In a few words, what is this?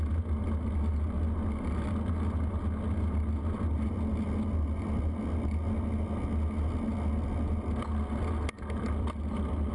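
wind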